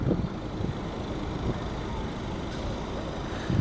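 Steady low rumble of road traffic, with no distinct events.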